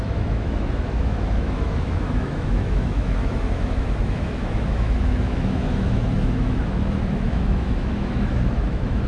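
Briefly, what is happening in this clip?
Street ambience dominated by a steady low rumble of vehicle engines running.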